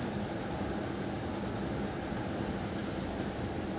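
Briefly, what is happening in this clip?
Steady driving noise heard inside a vehicle cruising on a highway: a constant engine hum with tyre and wind roar, with no change through the stretch.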